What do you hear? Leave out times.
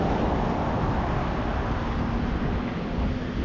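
Steady wind rush and road rumble on a handlebar-mounted camera while a bicycle is ridden along a road.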